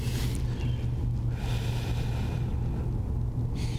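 A man breathing slowly and audibly: a short breath at the start and a long breath from about one and a half seconds in until near the end, over a steady low hum.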